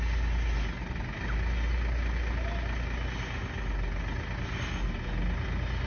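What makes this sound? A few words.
truck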